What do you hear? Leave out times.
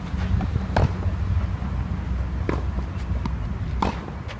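Tennis ball struck by racquets and bouncing on a clay court during a practice rally.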